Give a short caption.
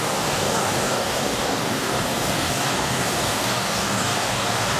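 Heavy diesel dump trucks driving past on a wet road, engines running and tyres hissing on the wet asphalt.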